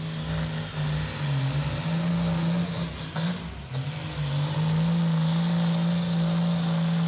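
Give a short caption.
Pro Stock pulling tractor's turbocharged diesel engine at full power, dragging the weight sled.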